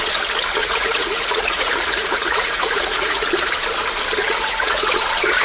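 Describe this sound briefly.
Water trickling and running steadily.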